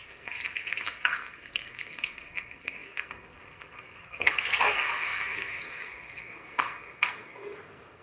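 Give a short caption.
Batter-coated chicken pieces deep-frying in hot soybean oil in a karai: a hissing sizzle with scattered crackles and pops.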